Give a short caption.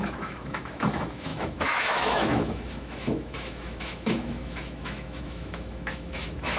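Scattered knocks, clicks and rubbing of grooming tools and supplies being handled and set down around a grooming table.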